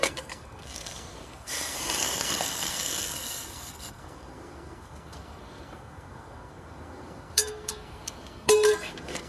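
A click, then a couple of seconds of soft rushing noise, then a few sharp clinks near the end: a tea cup knocked by metal camp gear, ringing briefly on a clear tone.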